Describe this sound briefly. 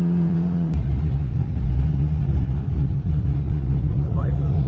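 Car engine heard from inside the cabin, running at low revs.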